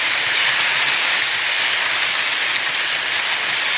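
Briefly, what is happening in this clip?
Model freight train cars rolling along the layout track.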